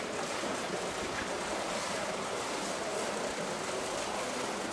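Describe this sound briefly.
Steady rushing of water in a polar bear's pool, an even hiss with no distinct splashes.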